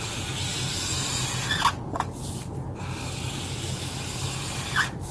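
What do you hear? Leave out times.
Broad felt tip of a black Caliart alcohol marker drawing long strokes across printer paper.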